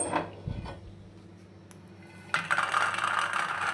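Roasted peanuts sliding off a griddle into a steel plate: a dense rattling patter that starts about two and a half seconds in and lasts about a second and a half.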